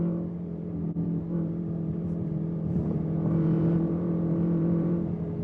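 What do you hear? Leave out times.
Subaru Impreza's flat-four engine and exhaust droning steadily inside the cabin while cruising on the highway.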